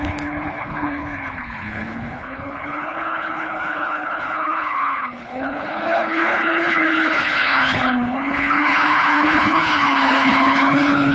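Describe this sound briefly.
BMW E36 325's straight-six engine held at high revs while drifting.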